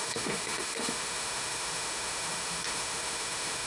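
Light clicks and taps of plastic model-kit parts being handled and fitted together: a quick run of about six clicks in the first second, then a single click near three seconds in.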